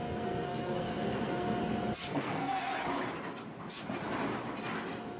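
Forge shop noise: a steady machine hum over a noisy din, the hum cutting out about two seconds in, with scattered metal knocks and clanks.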